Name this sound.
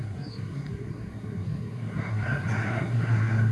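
rooster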